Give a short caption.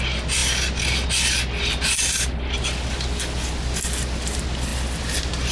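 Carving knife shaving bark off a green strawberry guava stick: a run of short scraping strokes, irregularly spaced, each a brief rasp of blade on bark.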